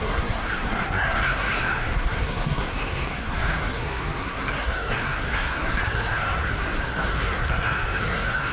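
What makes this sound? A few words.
birds and cricket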